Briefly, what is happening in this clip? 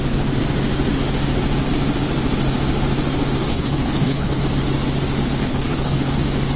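Helicopter engine and rotor noise heard inside the cabin in flight: a loud, steady drone with a constant low hum under it.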